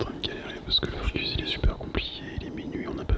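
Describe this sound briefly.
Hushed, whispered talk with a few sharp clicks and knocks from a camera on a handheld gimbal being handled and adjusted.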